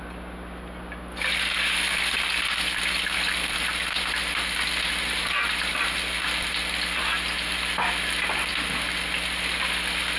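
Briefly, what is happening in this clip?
Thinly sliced onions sizzling in hot oil in a frying pan.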